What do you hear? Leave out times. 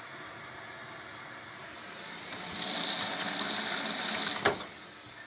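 Hotpoint WF250 front-loading washing machine running early in a wash cycle.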